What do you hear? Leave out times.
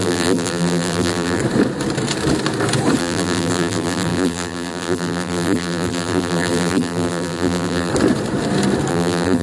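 Heavy rain drumming on a car's roof and windshield, heard from inside the cabin, with frequent sharp taps of single large drops and the car's engine running low underneath.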